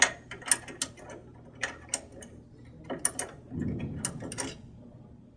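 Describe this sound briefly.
Allen wrench working screws on a metal positioning stage: irregular sharp clicks and ticks as the hex key turns and catches in the screw heads and the parts are handled.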